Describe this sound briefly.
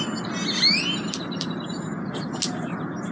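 Birds chirping over a steady outdoor background hum.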